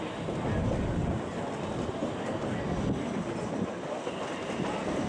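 Narrow-gauge passenger train in motion, heard from aboard: the steady noise of the cars' wheels running on the rails.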